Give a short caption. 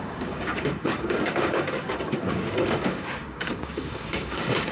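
Irregular hard clicks and knocks of plastic parts as a Brother MFC-J3530DW inkjet printer's casing and opened scanner unit are handled.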